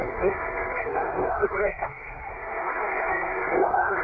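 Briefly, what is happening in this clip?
Yaesu FT-450D transceiver's speaker playing shortwave single-sideband reception: a voice transmission mixed with static, thin and narrow-sounding.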